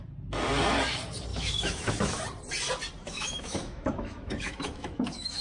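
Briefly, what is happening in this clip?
Black enclosed cargo trailer's side scraping and squealing against a wooden fence as it is pulled past, in irregular rubbing bursts, with the tow vehicle's engine running low underneath.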